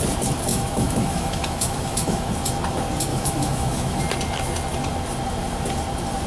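Short, scratchy strokes of a dry-erase marker on a whiteboard, coming irregularly, over a steady room hum.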